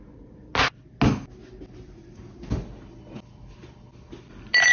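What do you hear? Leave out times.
Kitchen preparation sounds: a series of sharp knocks and clinks of ice cubes and glassware, some ringing briefly.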